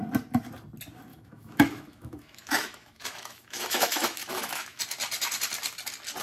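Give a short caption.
Loose candies clicking and rattling against each other in a candy jar as the jar is shaken to settle them. A few separate knocks come first.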